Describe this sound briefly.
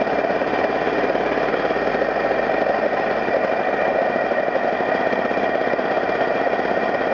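Small motorbike engine running steadily under way.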